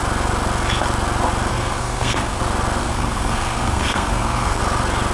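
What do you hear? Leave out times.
Soft lip smacks and pops at irregular intervals, about half a dozen, from puffing on a calabash pipe, over a steady low electrical hum.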